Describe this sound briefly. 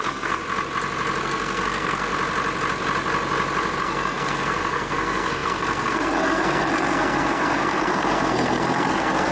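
Late-1960s Fiat crawler bulldozer's engine running steadily just after starting.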